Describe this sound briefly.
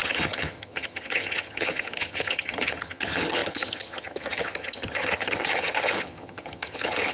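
The plastic film wrapper of a pack of Oreo cookies crinkling as it is handled and peeled open.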